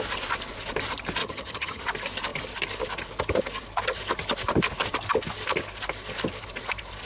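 Gloved hands kneading raw minced-meat mixture in a bowl: irregular wet squelching and smacking, with a few louder smacks in the middle.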